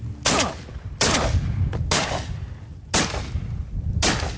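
A volley of five shotgun shots, about a second apart, each a sharp blast with a short fading echo, fired at waterfowl flying overhead.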